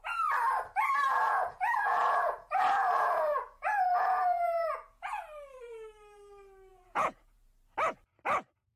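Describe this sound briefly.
Two dogs barking and howling at each other.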